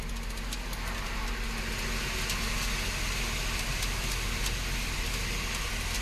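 Ashok Leyland 1214 truck's diesel engine running steadily at cruising speed, heard inside the cab, with road noise and a few faint clicks from the cab.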